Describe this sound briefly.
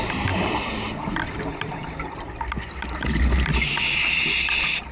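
A scuba regulator breathing underwater.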